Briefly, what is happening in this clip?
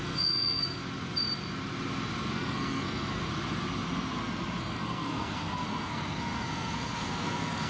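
Freight train with railroad cars rolling on the rails, wheels squealing, over a steady low diesel rumble.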